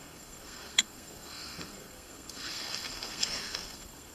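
A man breathing hard through his nose, with repeated sniffing breaths, out of breath from friction fire-making with a spindle. There is a single sharp click about a second in.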